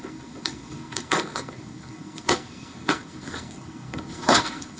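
A cardboard box being handled and opened: a scattering of sharp clicks and taps, about seven, the loudest a little before the end.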